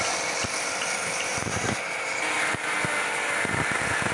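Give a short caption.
Large band saw running and cutting lengthwise through a slab of sheesham (Indian rosewood).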